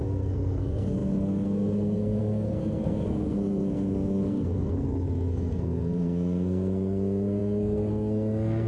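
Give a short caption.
Triumph Speed Triple 1050's inline three-cylinder engine running hard while riding, its pitch climbing under acceleration and dropping back at gear changes and when rolling off the throttle, several times over.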